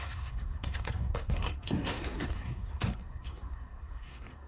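Polymer banknotes being handled: faint crisp crinkling and rustling as a small bundle of notes is squared up and moved onto a pile on the table, with one sharper tap about three seconds in.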